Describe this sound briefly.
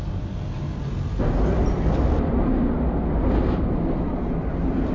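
Metro train running at speed, heard from inside the carriage: a steady low rumble of wheels and running gear.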